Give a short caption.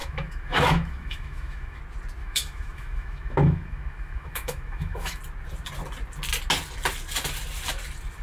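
A sealed cardboard trading-card box being unwrapped and opened by gloved hands: scattered knocks and taps as it is set down and turned.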